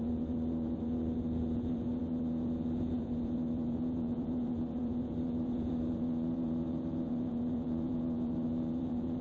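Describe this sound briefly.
Light airplane's engine and propeller running steadily in cruise, one unchanging drone, with wind rushing past the airframe.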